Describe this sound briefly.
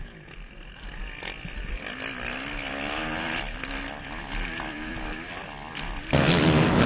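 Motocross dirt bike engines. After a loud opening.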